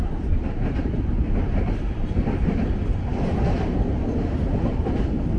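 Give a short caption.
KRL Commuter Line electric multiple-unit train running along the track, a steady loud rumble of wheels and running gear.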